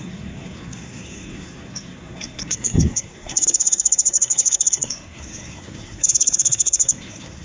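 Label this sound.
sunbird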